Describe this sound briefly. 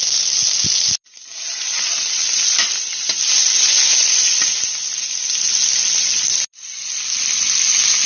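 Food sizzling in a hot cast iron skillet as onion chunks and small new potatoes fry, with green beans tipped in over them. It comes as several steady stretches, each fading in and out, with short silent breaks between.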